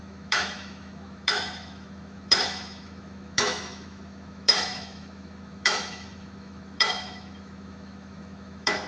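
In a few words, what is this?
hammer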